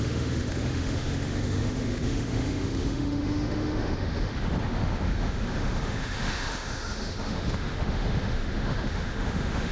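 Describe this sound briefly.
Motorcycle engine accelerating.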